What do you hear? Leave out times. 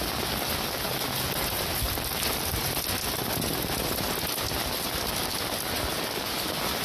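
Steady rain falling.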